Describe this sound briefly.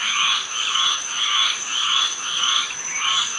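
Night chorus of many frogs calling at once, a dense rapid pulsing of overlapping calls, with a steady high-pitched whine above them.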